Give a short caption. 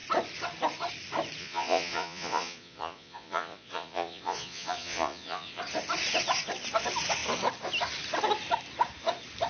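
A flock of Aseel and Thai game chickens clucking continually in short, quick calls.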